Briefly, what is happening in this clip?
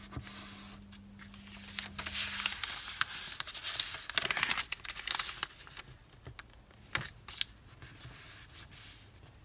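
A sheet of origami paper being folded and creased by hand: irregular rustling and crinkling as the sheet is bent, with fingers rubbing the folds flat.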